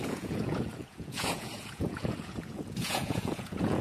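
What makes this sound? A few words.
water splash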